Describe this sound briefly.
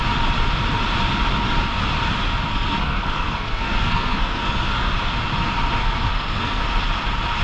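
A snowboard's base and edges scraping and hissing across groomed snow, with wind rushing over the microphone as the rider descends.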